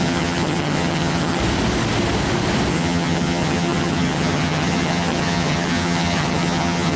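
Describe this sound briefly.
A ferry's engines and propellers running steadily as the ship manoeuvres in harbour, churning the water alongside: a constant low rumble with a rushing hiss over it.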